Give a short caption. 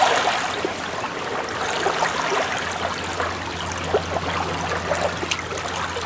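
Small wind-driven waves lapping and splashing against a lake shore, the rush swelling and ebbing in surges, with a faint low hum underneath.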